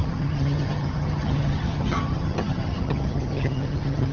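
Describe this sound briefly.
Insects making a steady, high-pitched drone, with a few scattered footsteps and clicks over a low background rumble.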